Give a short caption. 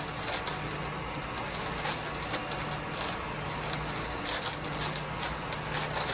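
Cemex ready-mix concrete truck's mixer drum turning, with a constant gritty crunching and clattering from the concrete churning inside, over a low hum of the drum drive that comes and goes.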